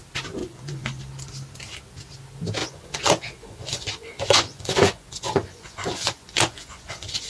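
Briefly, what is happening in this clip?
Paper being folded and creased by hand, with a ruler pressed along the fold: quiet rustling with scattered short crackles and clicks.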